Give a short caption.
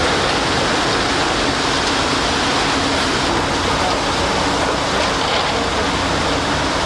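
Steady, loud rushing noise with a faint low hum underneath, unbroken throughout.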